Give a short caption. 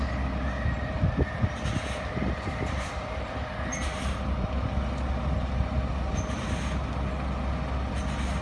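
Scania G410 lorry's diesel engine running steadily while the truck reverses.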